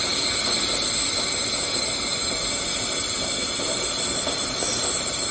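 Compressed air hissing steadily out of the air valve on a Reese Goose Box air-ride pin box as air is let out to lower the pressure and fine-tune the ride.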